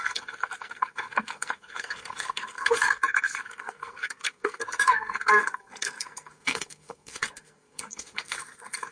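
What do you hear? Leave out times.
String winder turning a mandolin's tuning pegs as new strings are wound on: a dense, continuous rattling and clicking, with the loose strings jingling.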